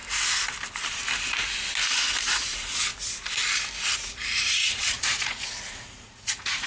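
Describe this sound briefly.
A sheet of paper rustling and crinkling in irregular spells as hands slide it, fold it over and press the creases flat.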